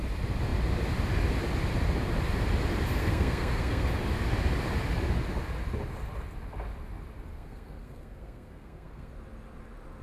頭城鎮石城里, Yilan County - At the roadside
At the roadside, Traffic Sound, Sound of the waves, The sound of a train traveling through, Very hot weather, Frogs sound, Birdsong, Under the tree
Sony PCM D50+ Soundman OKM II